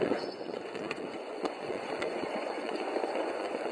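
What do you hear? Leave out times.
Small steel wheels of a pedal-powered 5-inch gauge rail car rolling and rattling along the rails, with occasional sharp clicks.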